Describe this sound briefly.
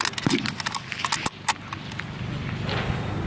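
Mauser K98k bolt-action rifle (converted to 7.62x51mm) being reloaded between shots: scattered sharp metallic clicks and clacks as the bolt is worked and a round chambered.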